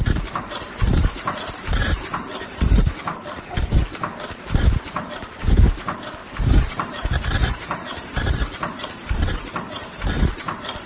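Automatic disposable face-mask making machine running: a regular cycle of low thumps, about one a second, each with a sharp click from its pressing heads and feed mechanism, over a steady mechanical clatter.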